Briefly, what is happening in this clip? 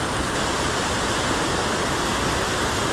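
Fast mountain stream rushing and cascading through a narrow stone-walled channel: a steady, loud rush of water.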